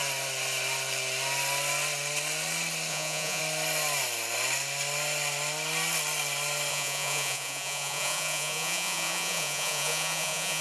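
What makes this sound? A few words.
chainsaw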